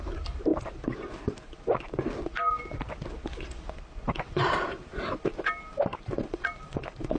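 Close-up eating sounds of raw eggs: wet slurping and swallowing of raw egg yolks and egg white with many lip smacks and clicks, one longer slurp about four and a half seconds in. A metal spoon clinks with a short ring three times.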